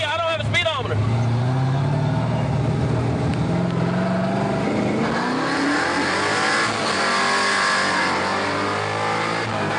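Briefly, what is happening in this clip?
Ford Mustang V8 at full throttle from a roll, heard from inside the cabin.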